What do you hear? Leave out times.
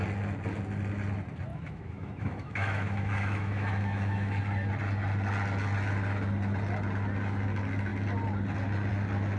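Street ambience: a steady low engine hum, like a vehicle idling close by, under general traffic noise and the voices of people in the crowd.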